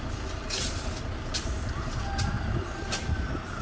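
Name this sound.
shovel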